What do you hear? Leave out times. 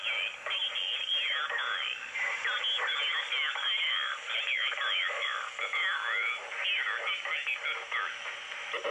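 A cordless phone call heard through a scanner's speaker: a quick run of keypad dialing tones, a short higher beep.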